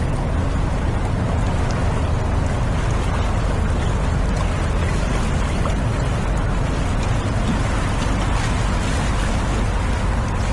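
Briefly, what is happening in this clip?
Steady outdoor ambience of a city river embankment: a continuous low rumble with an even wash of noise over it and no distinct events.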